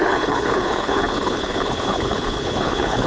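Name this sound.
cordless drill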